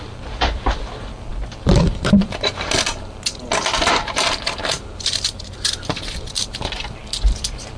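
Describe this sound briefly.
Handling noise from a phone being moved and set down.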